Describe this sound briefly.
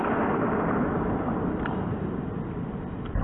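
Roller hockey play heard from a helmet camera: inline skate wheels rolling on the rink floor, with frequent sharp clacks of sticks and puck and faint shouts from players.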